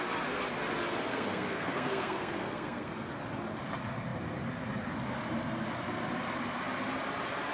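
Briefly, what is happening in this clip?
A pack of late model stock cars racing at speed, their V8 engines running together in a loud, steady din. The pitch sweeps up and down over and over as the cars pass.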